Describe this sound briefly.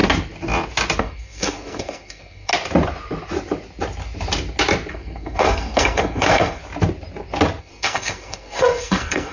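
Plastic housing of a Philips Senseo coffee machine being handled and pried at to free the panels held by plastic clips: repeated sharp clicks and knocks of hard plastic.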